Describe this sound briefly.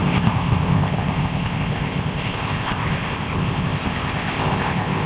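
AH-64 Apache attack helicopter running, its main rotor and twin turbine engines giving a steady drone.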